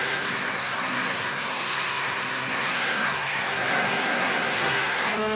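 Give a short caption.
Snowmobile engine running hard at high revs, its pitch wavering.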